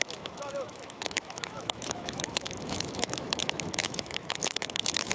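Live field sound of an outdoor football match: short shouts from players and coaches carry across the pitch over a steady background noise. Many irregular sharp ticks run throughout.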